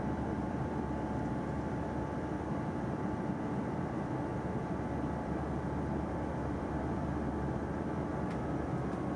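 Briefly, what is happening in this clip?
Airbus A321 cabin noise heard from a window seat by the wing during the climb: the steady rush of airflow and jet engine drone.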